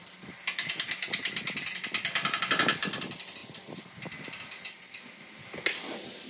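Fast, even run of mechanical clicks, like a ratchet, for about two and a half seconds starting about half a second in, followed by scattered softer knocks and a short burst near the end.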